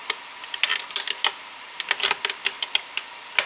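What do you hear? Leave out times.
Light, irregular clicking and tapping of a metal loom hook and stretched rubber bands against the plastic pegs of a band loom as the bands are hooked and pulled over.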